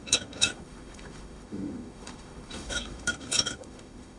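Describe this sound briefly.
Basting brush clinking and scraping against glass bowls as it is dipped in sauce and drawn over the meat.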